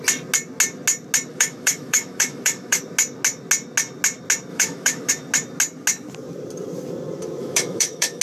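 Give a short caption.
Hand hammer striking a hot knife blade on an anvil, each blow ringing sharply.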